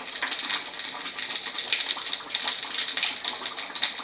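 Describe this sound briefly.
Mustard seeds popping and spluttering in hot oil in a small tempering pan: a quick, uneven run of little pops and crackles over a steady sizzle.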